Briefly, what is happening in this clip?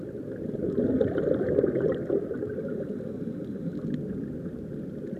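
Underwater rumble and bubbling heard through a camera's waterproof housing, from air escaping the sea-walk helmets.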